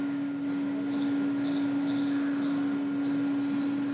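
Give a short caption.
A steady low hum over a constant hiss.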